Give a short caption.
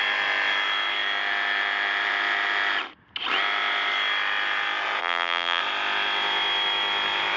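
Water sloshing and pouring off a Flex FX2271 24-volt brushless cordless reciprocating saw as it is lifted out of a tub of water.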